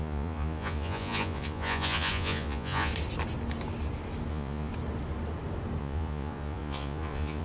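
Foil sheet-mask sachets crinkling as they are handled, in a cluster of crisp crackles about a second to three seconds in and briefly again near the end, over a steady low hum.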